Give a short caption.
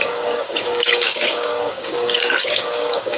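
Electrolux Turbo LT12B top-loading washing machine agitating a load at its high water level.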